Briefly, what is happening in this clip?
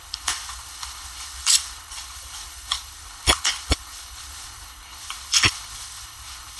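Sleeved trading cards being shuffled and handled: a run of light, irregular clicks and snaps.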